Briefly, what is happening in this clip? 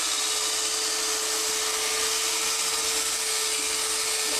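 Electric drill-driven paddle mixer stirring a bucket of thick coating paste, its motor running at a steady speed.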